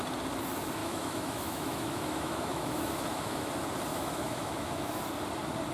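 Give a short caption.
Fishing boat engines running in a steady drone that wavers slightly in pitch, over the rush of breaking surf.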